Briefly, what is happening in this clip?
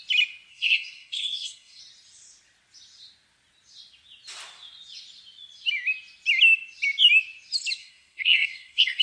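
Budgerigars chirping and warbling in quick runs of short, high chirps.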